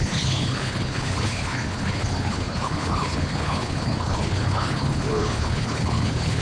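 A steady high-pitched drone of insects, with faint short chirps scattered through and a low steady hum underneath.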